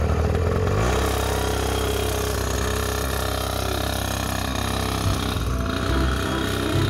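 Small two-stroke pocket bike engine running with a rapid, rattly buzz. It revs up about half a second in as the bike pulls away and rides off.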